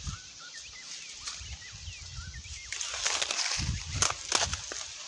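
Birds chirping, then from about three seconds in a loud crackling rustle in several surges as dry, dead banana leaves are grabbed and torn from the stem by hand.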